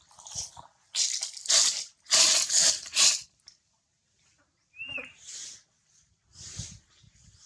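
Young monkeys making a string of short, breathy, noisy calls, about one or two a second and loudest between one and a half and three and a half seconds in. Two brief high squeaks come in, one at the very start and one about four and a half seconds in.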